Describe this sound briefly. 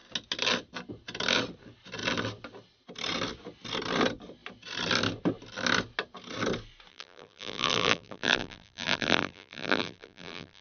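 Knife point scraping and carving a round hole through the wall of a green bamboo tube, in repeated short scraping strokes with brief pauses.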